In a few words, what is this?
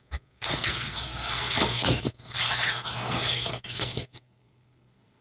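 paper pages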